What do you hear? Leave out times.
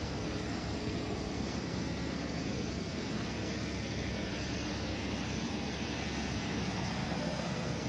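Heavy trucks' diesel engines running, with a few short sharp hisses of air from the air brakes.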